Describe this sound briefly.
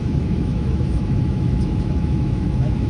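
Steady in-flight cabin noise of an Airbus A320-232 with IAE V2500 engines, heard at a window seat over the wing.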